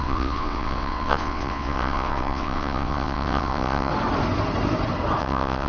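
Honda Fireblade motorcycle's inline-four engine running steadily as the bike rolls slowly along a driveway, with a single sharp click about 1.2 s in.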